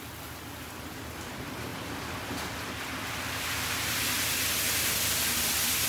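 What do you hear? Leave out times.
Mark VII Merchandiser in-bay automatic car wash running a cycle.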